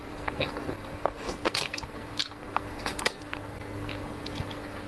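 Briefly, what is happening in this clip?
Close-up eating sounds as a grilled milkfish's backbone is nibbled and sucked clean: a run of short wet clicks and smacks from lips and teeth, over a steady low hum.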